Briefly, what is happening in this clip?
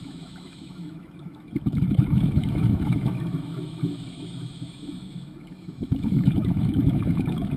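Scuba diver breathing through a regulator underwater.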